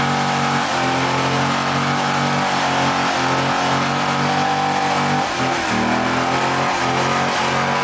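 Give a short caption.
C6 Chevrolet Corvette's V8 held at high revs in a power-brake burnout, rear tyres spinning on concrete.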